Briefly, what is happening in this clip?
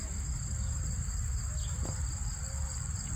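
Steady insect chorus: a continuous high-pitched trill at two pitches over a low rumble, with a few faint clicks.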